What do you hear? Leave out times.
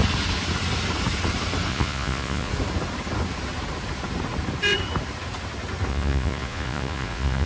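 Auto-rickshaw engine running steadily under way, heard from inside the open passenger cabin, over a constant hiss of heavy rain and wet road spray.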